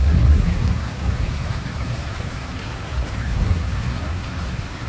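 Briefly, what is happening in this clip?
Heavy rain pouring down in a thunderstorm, a steady hiss, with two long rolls of thunder.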